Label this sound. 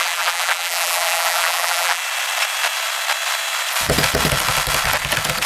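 static noise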